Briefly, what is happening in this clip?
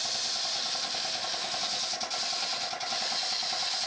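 Paint spray gun fed by an air compressor.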